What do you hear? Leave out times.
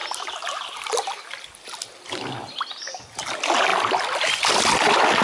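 Shallow river water sloshing and splashing around an inflatable boat and its paddle, with scattered small knocks and clicks.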